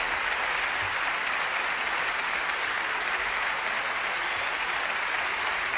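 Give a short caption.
Audience applauding, a steady, sustained clapping.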